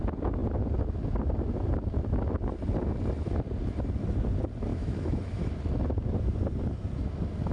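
Loud wind buffeting on the microphone of a moving vehicle, with a steady low rumble of engine and road noise underneath.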